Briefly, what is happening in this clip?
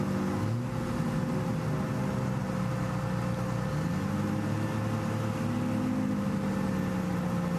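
Car engines idling.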